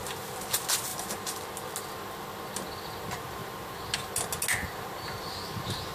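A few sharp clicks and taps of a hand tool and metal parts being handled on a mountain bike's front suspension fork, the loudest cluster about four and a half seconds in, over a faint steady hum.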